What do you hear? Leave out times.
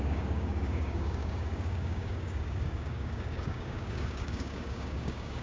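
Hitachi diesel-electric locomotive passing, its engine humming low.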